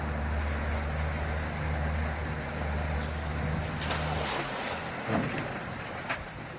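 Pontoon boat's outboard motor running steadily at low speed with a low hum, cutting off about four seconds in. A few short sharp sounds follow in the second half.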